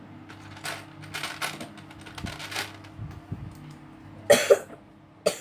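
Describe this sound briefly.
Small plastic Lego pieces click and clatter as they are handled.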